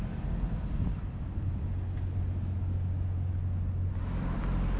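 Engine of a road vehicle running close by, a low steady hum whose pitch shifts upward about four seconds in.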